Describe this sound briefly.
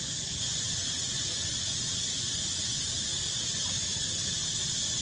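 Steady outdoor background noise: an even hiss with a high band and a low rumble underneath, with no distinct calls or splashes.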